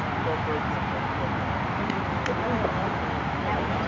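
Distant players' voices calling on an outdoor field over a steady low background rumble, with two sharp clicks about two seconds in.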